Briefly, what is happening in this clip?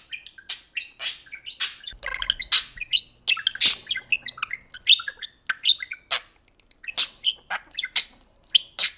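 Budgerigars chirping and warbling: a quick run of sharp chirps and chatter.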